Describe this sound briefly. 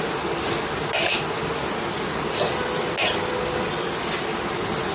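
Hands kneading a sabudana vada mixture of soaked sago, mashed potato and crushed peanuts in a stainless steel bowl. The loudest sounds are a few sharp clinks against the steel.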